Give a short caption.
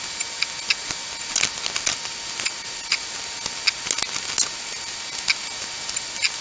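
Small, sharp clicks and taps at irregular intervals from hand-soldering pin headers onto small circuit boards: the soldering iron tip and solder wire touching the pads and the board shifting on the work mat. A faint steady high hum lies under them.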